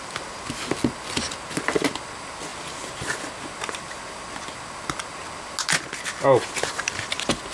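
Hands handling a cardboard shipping box and pulling at its tear-strip tab: scattered soft rustles and taps, then one sharp snap about five and a half seconds in as the strip gives.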